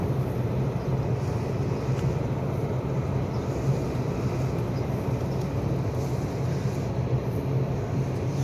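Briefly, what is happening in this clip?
A steady, low engine hum drones on without a break, holding one constant pitch.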